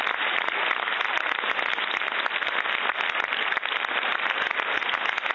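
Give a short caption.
Seated audience applauding steadily, a dense unbroken clapping.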